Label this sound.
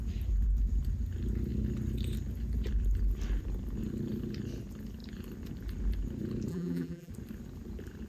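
cat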